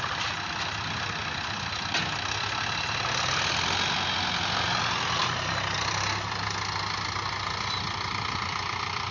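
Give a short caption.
Swaraj 843 XM tractor's three-cylinder diesel engine running under heavy load, pulling a loaded sand trailer through deep mud.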